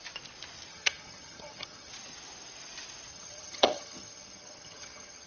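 Two sharp knocks, one about a second in and a louder one about three and a half seconds in, with a few fainter ticks between. Under them runs a steady high insect drone.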